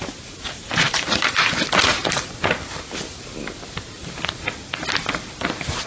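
Small dog biting and tearing a glossy paper perfume-sample card: irregular paper crackling and ripping, busiest and loudest about one to two seconds in, then scattered crinkles.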